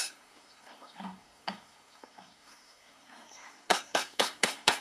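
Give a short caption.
A large kitchen knife chopping on a round wooden cutting board. A few separate knocks come first.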